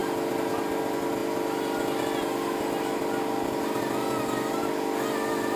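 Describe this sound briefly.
Dual-action (DA) sander running at a steady whine while lightly sanding the frame.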